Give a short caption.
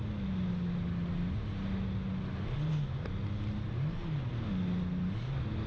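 Supercharged 2018 Sea-Doo RXT-X 300 personal watercraft running at speed on the open sea, through a Riva Racing free-flow exhaust. Its engine pitch keeps dropping and climbing again as the throttle is eased and reopened.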